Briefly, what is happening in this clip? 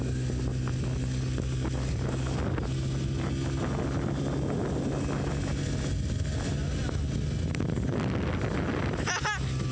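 Outboard motor on a small open boat running steadily at speed, heard from on board with a steady low drone.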